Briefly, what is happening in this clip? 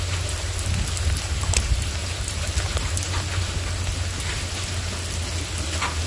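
Rain falling steadily in a thunderstorm, with many sharp drop hits close by and a low rumble underneath.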